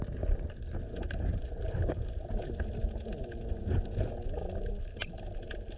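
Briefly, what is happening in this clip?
Water recorded underwater through a camera's waterproof housing: muffled, continuous sloshing and gurgling, with a few faint low wavering tones and small clicks.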